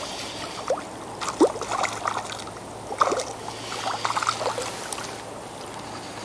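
Small asp splashing at the water surface while being reeled in on light spinning tackle: a string of short, faint splashes over a few seconds.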